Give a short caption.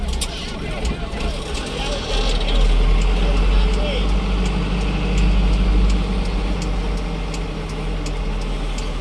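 Vehicle engine and road rumble heard from inside a moving car.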